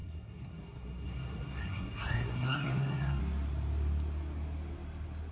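Newborn puppy whimpering: three or four short, high squeaks, each rising then falling, about two seconds in.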